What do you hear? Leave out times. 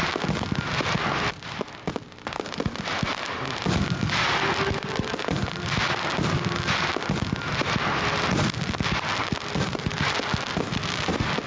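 Aerial fireworks display: dense crackling and popping of bursting shells.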